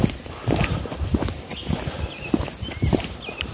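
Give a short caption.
Footsteps of a person walking outdoors, a string of soft, irregularly spaced thumps, mixed with the rustle of a hand-held phone.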